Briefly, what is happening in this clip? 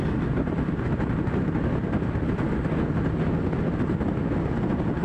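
Steady engine rumble and wind noise from a vehicle driving along a road.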